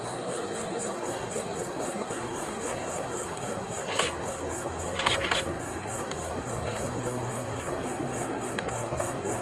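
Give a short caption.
Insects trilling steadily in a fast, high-pitched pulse from the swamp.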